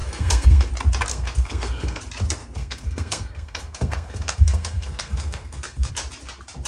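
Rapid, irregular light clicks and taps over a low rumble.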